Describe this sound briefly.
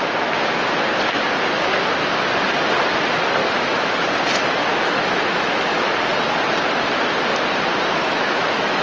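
Steady rush of the Umpqua River running high.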